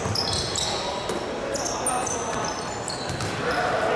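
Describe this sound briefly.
Basketball game in a large echoing gym hall: a ball bouncing on the hardwood court, many short high-pitched sneaker squeaks, and players calling out.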